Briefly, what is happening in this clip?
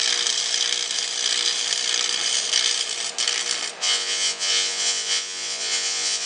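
AC stick (arc) welding at about 110 amps on a snowblower's transmission drive bushing: the electrode arc crackles steadily in two runs.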